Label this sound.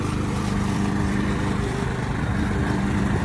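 riding lawn mower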